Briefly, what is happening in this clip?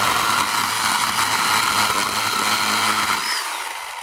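Craftsman V20 10-inch cordless battery chainsaw cutting into a hardwood stump: a steady motor whine with the chain rasping through the wood.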